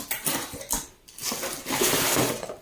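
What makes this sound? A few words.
plastic packaging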